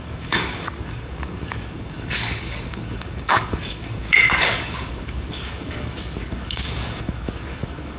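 A small plastic slime pot is handled and opened, with a sharp plastic click about half a second in. Then come several short, wet squelches and soft plastic handling sounds, a second or two apart, as the slime is pulled out and pressed.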